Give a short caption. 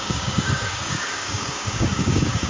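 Small milling machine running with a steady motor whir and hiss.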